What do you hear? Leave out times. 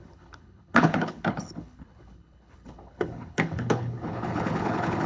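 A few knocks and clicks as the fabric is handled.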